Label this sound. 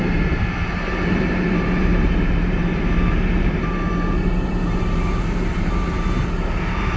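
reversing alarm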